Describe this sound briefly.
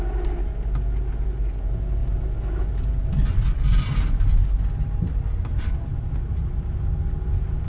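Vehicle driving, heard from inside the cab.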